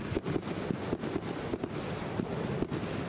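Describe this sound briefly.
Aerial fireworks going off in quick succession: a dense, continuous run of bangs and crackling.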